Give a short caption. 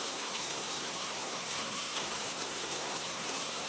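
Waterfall cascading into a pool: a steady, even hiss of falling and splashing water.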